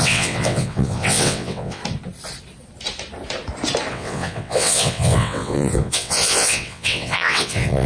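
A pug snuffling and snorting in a series of short noisy bursts, with quieter gaps between them.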